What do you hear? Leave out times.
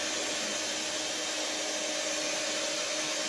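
Electric stand mixer running steadily at one speed, a constant motor whine and hum, as it mixes a wet yeast dough for bagels.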